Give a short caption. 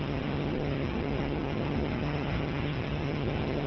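Airflow rushing over the onboard camera of a 3.6 m RC glider in flight.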